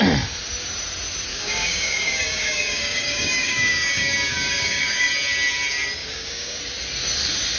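Angle grinder in a bus body-repair shop: a high whine, cutting into metal with a rougher grinding noise for about four seconds, then free-running again and winding down in pitch after the trigger is released. Just after the start there is a short, loud downward-sweeping noise, the loudest moment.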